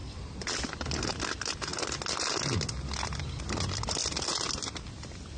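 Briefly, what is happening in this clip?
Plastic food packets crinkling and being torn open by hand.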